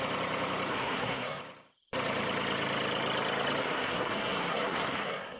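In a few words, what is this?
tractor engine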